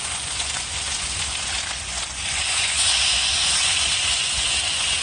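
King fish (vanjaram) steaks sizzling in hot sesame oil in a frying pan as they are turned over. The sizzle grows louder about three seconds in, over a low steady rumble.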